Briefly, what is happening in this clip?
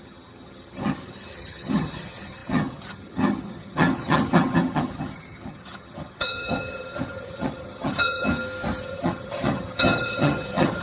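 Narrow-gauge steam tank locomotive of the Molli line working hard as it pulls away with its train, its exhaust chuffs coming quicker and louder over steam hiss.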